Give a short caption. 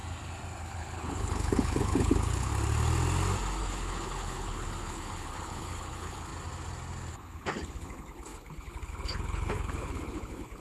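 Swaraj diesel tractor engines running hard, the revs surging up and down as a tractor stuck in mud is pulled out.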